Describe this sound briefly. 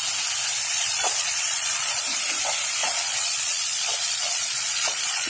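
Raw chicken pieces sizzling as they sauté in hot sesame oil, a loud steady hiss.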